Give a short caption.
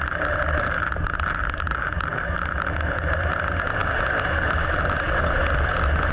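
IMCA Modified dirt-track race car's V8 engine running hard at racing speed, heard from inside the cockpit as a loud, steady drone with little change in pitch.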